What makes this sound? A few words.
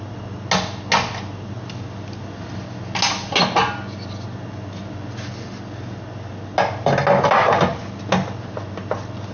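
generator cover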